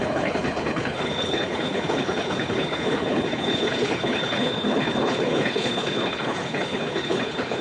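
Canadian Pacific coal train rolling past close by, its coal cars' wheels clattering over the rails, with a thin steady high squeal from about a second in. A train horn starts sounding near the end.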